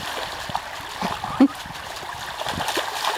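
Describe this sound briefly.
Several dogs, mostly golden retrievers, wading and splashing through a shallow river over the steady rush of running water.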